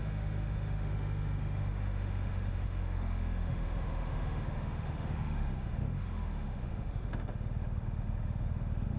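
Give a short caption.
Vehicle engine running while it drives along.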